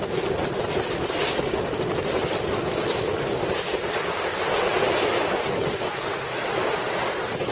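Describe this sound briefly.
Wind buffeting the microphone on a moving motorcycle, with the motorcycle's engine running steadily underneath.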